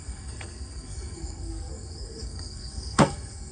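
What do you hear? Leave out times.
Steady high-pitched chorus of insects chirring in the garden, pulsing evenly throughout.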